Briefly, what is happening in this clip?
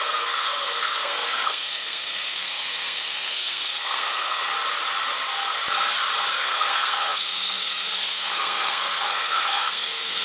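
Belt grinder grinding a steel knife blade: a steady hiss of the abrasive belt on the steel.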